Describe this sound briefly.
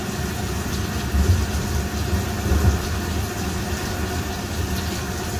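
A steady low rumbling drone with a constant hum over it, swelling slightly a couple of times.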